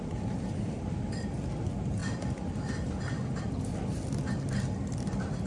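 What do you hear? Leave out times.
Steady low rumble of store background noise, with scattered light clicks and crackles of plastic clamshell bakery containers being picked up and handled.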